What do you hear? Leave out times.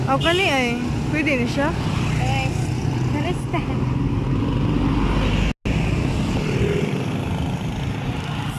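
Road traffic passing close by: motorcycles and cars driving past.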